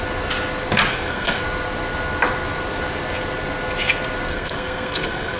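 Scattered light clicks and ticks, about eight of them at uneven spacing, from a small hand tool and fingers fastening the ends of a fine wire loop into an LCR meter's test fixture. A faint steady tone sits underneath.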